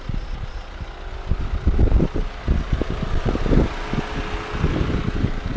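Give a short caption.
Cicadas buzzing steadily, with footsteps on dry ground.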